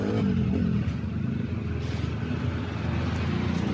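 A motor vehicle running, a steady low rumble that grows louder near the end.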